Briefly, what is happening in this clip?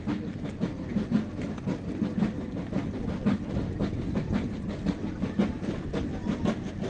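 Footfalls of a large column of marching naval cadets, many shoes striking the pavement in a dense, continuous clatter.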